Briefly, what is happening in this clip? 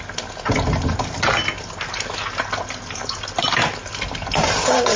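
A metal spoon knocking and scraping against a steel wok at irregular moments while eggs fry in oil.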